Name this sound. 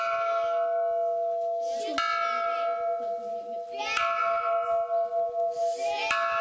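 bell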